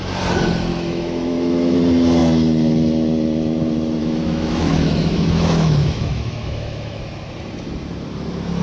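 Small motorbikes passing close by on a paved road one after another, the engine sound swelling and fading with each pass and its pitch dropping as one goes by.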